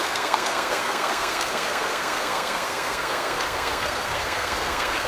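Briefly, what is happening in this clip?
Shallow river rapids rushing over stones, a steady even water noise, with a few faint clicks scattered through it.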